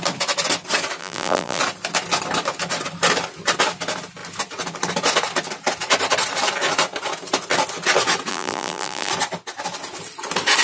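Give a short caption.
Hands bending, rubbing and pressing thin 5 mm XPS foam sheets, making a dry, scratchy rubbing and crinkling with small clicks.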